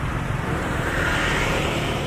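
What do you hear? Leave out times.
Street traffic heard while riding along a city road: a steady low hum of engines and tyres.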